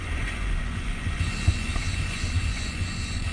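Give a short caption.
A small boat underway at trolling speed: the outboard motor runs with a steady low drone, mixed with water rushing past the hull and wind on the microphone.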